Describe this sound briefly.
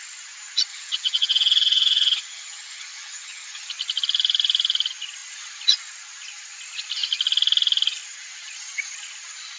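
An animal calling in a steady series.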